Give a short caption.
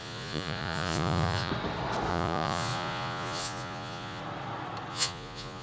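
2014 Kia Rio's four-cylinder engine idling quietly, heard from inside the cabin.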